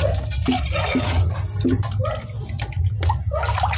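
Water splashing and dripping in a steel basin as hands rub and rinse mudfish, in irregular bursts with a few sharper knocks against the basin.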